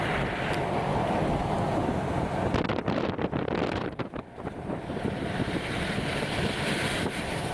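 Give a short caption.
Strong storm wind buffeting the microphone.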